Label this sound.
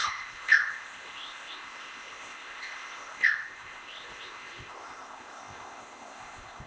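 heron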